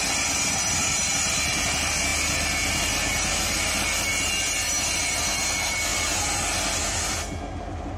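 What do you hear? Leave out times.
Passenger coaches rolling past on the rails with a steady low rumble, joined by the drone of a Taiwan Railways R100-class diesel-electric locomotive as it draws near.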